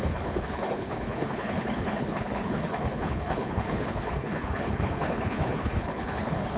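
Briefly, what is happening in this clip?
LHB coach bogie at speed: steel wheels rolling on the rail right beside the microphone, giving a loud, steady rumble with a constant clatter of clicks and knocks running through it.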